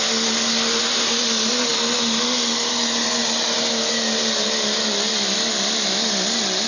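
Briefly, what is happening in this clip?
Pro stock diesel pickup's turbocharged diesel engine at full throttle pulling a weight-transfer sled.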